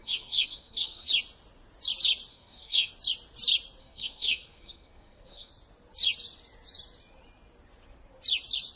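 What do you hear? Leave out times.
House sparrow chirping.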